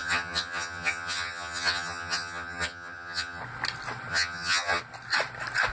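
Dehydrated beet chips crunching as they are chewed: a rapid run of crisp, brittle cracks. The taster offers the crunch as a sign that the chips were dried at too high a temperature and are almost burnt.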